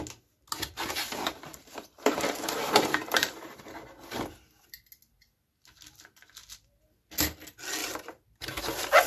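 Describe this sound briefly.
Irregular crinkling and rustling of a plastic bag and cardboard packaging as a boxed electric nailer-stapler is unpacked by hand.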